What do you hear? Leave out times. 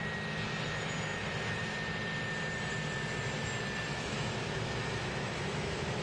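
Allegiant Air McDonnell Douglas MD-83's rear-mounted Pratt & Whitney JT8D turbofans running as the jet taxis past.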